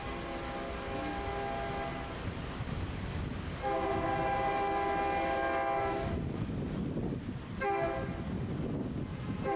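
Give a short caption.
Horn of an approaching SEPTA electric commuter train sounding for the grade crossing. It gives several separate chord blasts that get louder as the train nears.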